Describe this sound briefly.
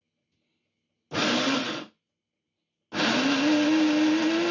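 Electric mini chopper grinding fried dried shrimp, dried chillies, onion and garlic into a bhorta paste, run in two pulses: a short burst.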